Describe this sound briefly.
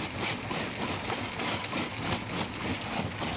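Stone jaw crusher running and crushing rock: a steady heavy mechanical rumble packed with rapid clattering and cracking of stone in the jaws.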